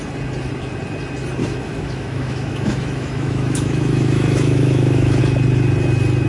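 A passing motor vehicle's engine: a low hum that swells from about halfway through and eases off slightly near the end. A single knock about two and a half seconds in.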